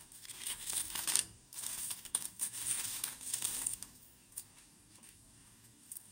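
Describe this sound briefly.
Dry agarwood chips rustling and scraping against one another as a hand rummages through a pile of them.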